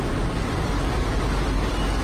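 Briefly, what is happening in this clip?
Steady background rumble and hiss of a large indoor transit concourse, picked up by a hand-held phone microphone while walking, with a few faint short beeps, some of them as the fare gates are passed.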